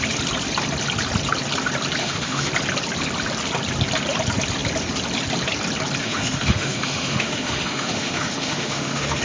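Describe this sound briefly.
Small stacked-stone garden waterfall trickling and splashing steadily into a pond.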